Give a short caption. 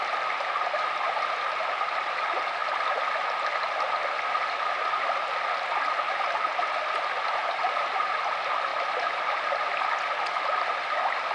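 A small burn running steadily over stones with a constant gurgle.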